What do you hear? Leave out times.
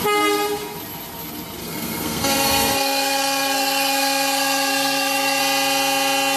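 Passing diesel train noise.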